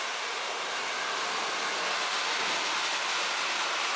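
Handheld hair dryer running, a steady rush of blown air, as it blow-dries curly hair to stretch out the curl pattern.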